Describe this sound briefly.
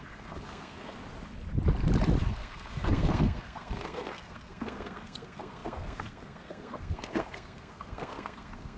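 Wind buffeting the microphone.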